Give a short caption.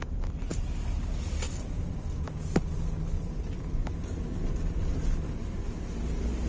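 Steady low rumble of road and engine noise inside a moving car's cabin, with a few faint clicks and rattles.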